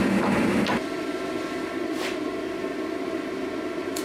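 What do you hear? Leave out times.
Sharp metallic clanks and knocks of steel being handled and clamped over a steady roar with a low hum.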